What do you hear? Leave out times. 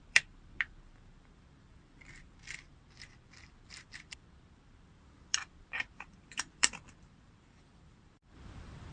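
3D-printed plastic differential parts (bevel gears, axle stubs and ring-gear housing) clicking and scraping as they are handled and fitted together by hand.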